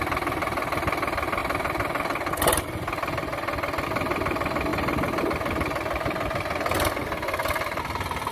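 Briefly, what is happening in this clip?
Sonalika DI 47 RX tractor's diesel engine running steadily as the tractor drives through muddy ground and up a grassy bank, with a couple of short sharp knocks.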